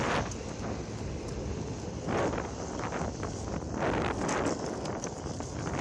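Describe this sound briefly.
Longboard wheels rolling on rough asphalt while the board is pumped, with wind buffeting the microphone.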